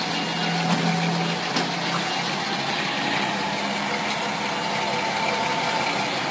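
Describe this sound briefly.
Fiat 180 NT truck's diesel engine running steadily at low revs.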